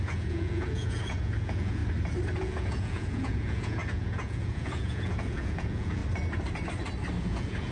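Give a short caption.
Freight train of tank cars rolling past, a steady rumble of steel wheels on rail.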